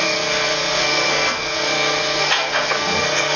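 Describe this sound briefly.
A motor-driven tool or machine running steadily with a constant whine, with a few faint clicks and knocks over it.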